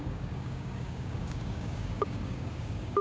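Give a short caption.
Steady road noise inside a car driving through heavy rain.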